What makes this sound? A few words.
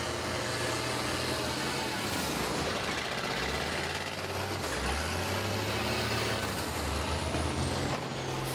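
school bus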